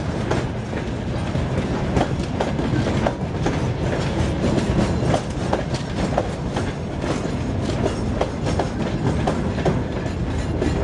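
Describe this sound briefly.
Freight wagons of a long freight train rolling past close by, their wheels clattering steadily over the rail joints in a continuous clickety-clack over a rumbling undertone.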